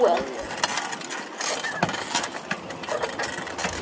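Child's bicycle rolling along, rattling with many small clicks and ticks, heard from a camera mounted on the handlebars. A child's brief voice sound comes just after the start.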